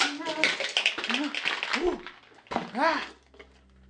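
Plastic candy wrappers and small hard candies rustling and clicking as hands sweep them across a wooden table, busiest over the first two seconds. Short, high-pitched hummed exclamations from a voice run through it.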